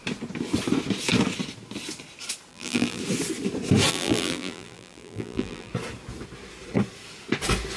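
Cardboard boxes and packaging being handled and moved about: rustling and scraping, with a few sharp knocks, the loudest about halfway through.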